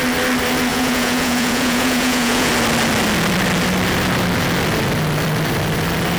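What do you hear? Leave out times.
Small remote-controlled aircraft's motor and rotors whining steadily, heard from its onboard camera.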